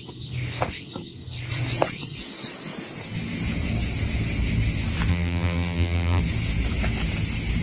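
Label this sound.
rooster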